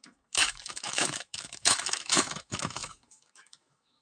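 Plastic wrapper of a Prizm basketball card pack being torn open and crinkled in three crackly spells, stopping about two and a half seconds in.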